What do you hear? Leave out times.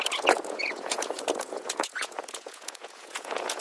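Jiffy Pop popcorn starting to pop in its foil pan over a wood campfire: scattered, irregular pops mixed with the crackle of the burning wood.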